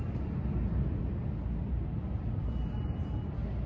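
New York City subway train running in the station, a steady low rumble with no distinct knocks or breaks.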